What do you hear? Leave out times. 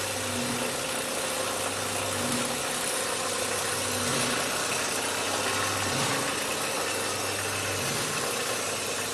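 Steady machinery drone of a running cast stretch film extrusion line.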